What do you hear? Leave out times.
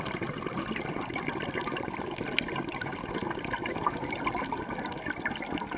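A scuba diver breathing underwater.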